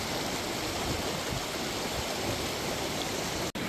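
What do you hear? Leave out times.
The Ganges river rushing past: a steady noise of flowing water that shifts abruptly in level a few times.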